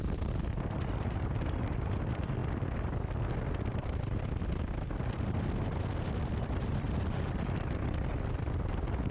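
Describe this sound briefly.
Daelim Daystar 125 cc V-twin cruiser riding at a steady road speed: the engine running under continuous wind rush over the microphone, with no gear changes or bursts standing out.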